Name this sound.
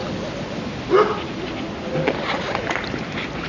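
water splash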